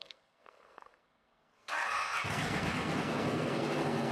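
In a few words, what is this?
motorcycle engine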